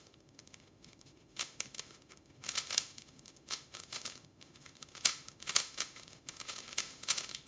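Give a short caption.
Plastic 3x3 speed cube being turned fast by hand: rapid bursts of clicking layer turns, broken by short pauses between the bursts.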